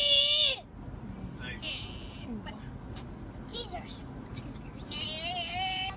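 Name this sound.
child singing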